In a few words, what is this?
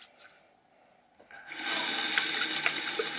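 water tap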